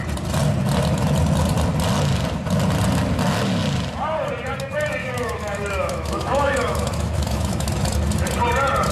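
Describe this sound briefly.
A drag-race car's engine idling with a steady low rumble, with people's voices talking over it.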